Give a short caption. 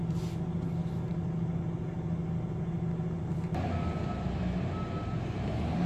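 Heavy diesel machinery running steadily with a constant low drone, as a reach stacker handles shipping containers beside a truck trailer.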